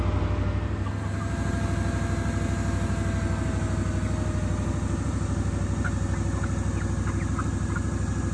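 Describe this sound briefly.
12-inch 12-volt electric radiator pusher fan running steadily, powered straight from a solar panel: a constant hum with a rapid flutter from the blades.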